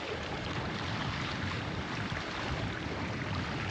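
Steady wind noise on the microphone over the wash of the sea against a rocky shore, with faint scattered ticks.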